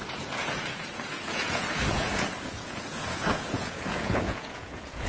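A rotten old tree trunk breaking apart and coming down: a loud rumble of falling wood and debris with repeated heavy thuds, building from about one and a half seconds in.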